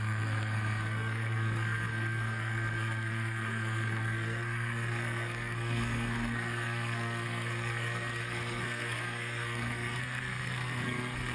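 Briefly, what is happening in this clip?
RC model plane's motor and propeller running steadily at a high, even level. The pitch steps up or down slightly a few times as the throttle is changed.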